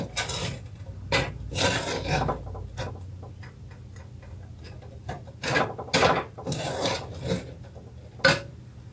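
Irregular light knocks, clicks and rubbing from kitchen items being handled at a counter, with a few short clusters of louder clattering.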